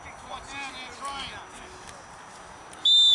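One short, shrill referee's whistle blast a little after two and a half seconds in, the loudest sound here, over faint distant shouting from the players.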